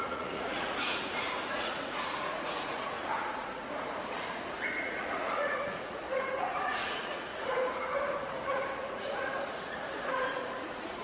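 Dogs barking, with short calls scattered throughout, over steady crowd chatter in a large hall.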